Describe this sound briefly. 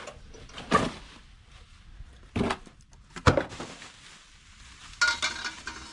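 Cardboard packaging and rack parts being handled while unpacking: rustling and scraping cardboard with a few sharp knocks and clatters.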